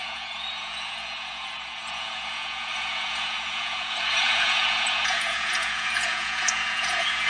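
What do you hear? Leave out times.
Outdoor ambience on an open playing field: a steady hiss with faint distant voices.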